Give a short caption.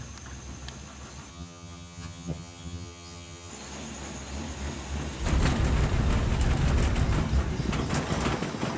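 Gondola cabin on the Genting Highlands cable car passing a support tower.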